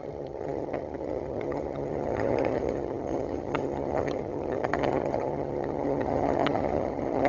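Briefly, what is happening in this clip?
Jeep Wrangler Rubicon off-roader crawling up onto a fallen birch log, its engine running under load with scattered sharp clicks and cracks.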